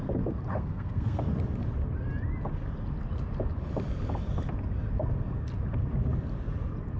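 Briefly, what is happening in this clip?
Water slapping lightly against a plastic sit-on-top kayak, with scattered small irregular knocks and taps, over a steady low rumble of wind on the microphone.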